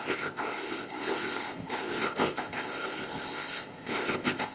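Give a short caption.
Turning chisel cutting a spinning wooden blank on a wood lathe: a continuous scraping hiss broken by many brief dips.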